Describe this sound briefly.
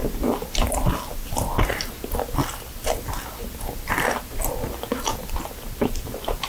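Close-miked chewing and biting of a soft Nutella financier: a dense, irregular run of small wet mouth clicks and smacks, picked up by a mic clipped at the collar.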